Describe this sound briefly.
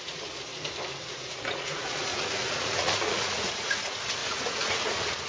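Hailstorm: marble- to half-dollar-sized hail pelting the ground, pavement and porch in a dense, steady clatter with many sharp individual impacts.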